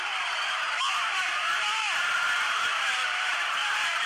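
Tinny, thin-sounding voices talking and calling out over a steady background hiss, with no beat or bass.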